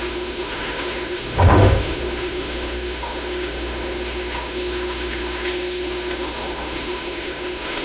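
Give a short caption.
Plastic wrapping of a roll of ground beef being handled.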